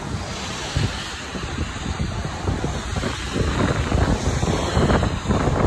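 Wind buffeting a phone microphone in the rain: a dense, gusty rumble that grows louder about halfway through.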